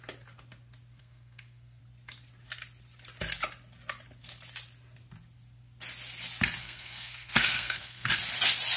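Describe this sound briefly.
Handling noises from gluing and clamping a hard hat suspension into a plastic dome.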